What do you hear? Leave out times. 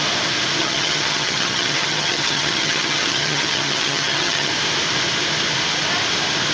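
Electric air blower keeping an inflatable mechanical-bull ring inflated, running with a steady, even drone.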